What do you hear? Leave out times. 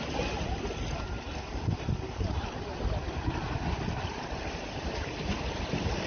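Wind rushing over the microphone above the wash of small sea waves on shoreline rocks, with a few brief knocks.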